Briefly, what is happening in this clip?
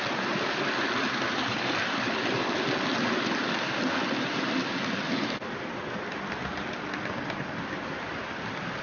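HO-scale model freight train running on the track: the metal wheels of the wagons give a steady, rain-like rolling clatter on the rails.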